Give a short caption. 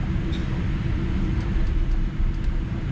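Steady rumble of engines and airflow heard inside the cabin of a Boeing 787-8 Dreamliner, with a constant low hum under an even hiss.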